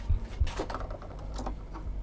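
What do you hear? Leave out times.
Scattered light clicks and short scuffs of plastic parts being handled: an Epson ink-tank printer's ink damper and its rubber tubing, worked by hand, over a steady low hum.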